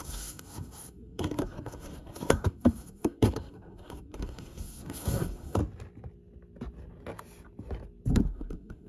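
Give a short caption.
Cardboard boxes being handled, stacked and set down: a run of irregular thuds and knocks with scraping and rustling of cardboard.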